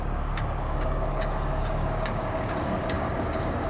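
Semi truck's diesel engine idling, heard from inside the cab, with a turn signal ticking steadily about twice a second.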